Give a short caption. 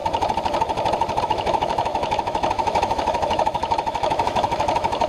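Ride-on scale live-steam Pacific locomotive and its passenger cars running along the track, a steady rapid mechanical clatter.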